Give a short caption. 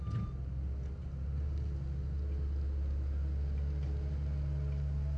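Cat 279D compact track loader working: its diesel engine runs steadily, with a whine that rises and falls in pitch.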